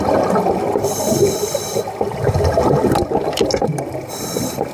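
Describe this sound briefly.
Scuba regulator breathing underwater.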